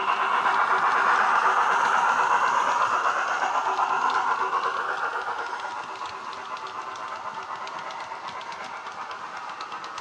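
Hornby model locomotive's LokSound DCC sound decoder playing Jamie Goodman's locomotive sound through a small tablet speaker as the model passes, loudest in the first few seconds and then fading. Fine rapid ticking of the model train's wheels on the track follows as the coaches go by.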